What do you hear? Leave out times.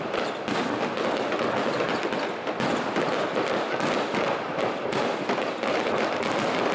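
Aerial fireworks display, a dense, unbroken barrage of shell bursts with many bangs overlapping one another.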